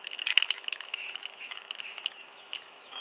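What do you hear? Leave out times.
Aerosol spray-paint can spraying a glass bottle in short repeated bursts, in three spells separated by brief pauses.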